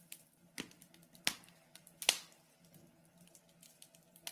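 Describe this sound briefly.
Wood fire crackling in a stove: irregular sharp pops and snaps, over a faint steady hum.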